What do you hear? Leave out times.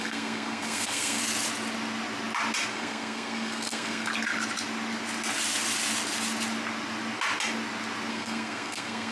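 Eggs are cracked on the rim of a stainless steel pan with sharp separate taps. In the later part, liquid is poured from a plastic bottle and splashes and fizzes into the pan. A steady low hum runs underneath.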